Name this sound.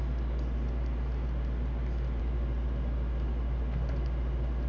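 computer keyboard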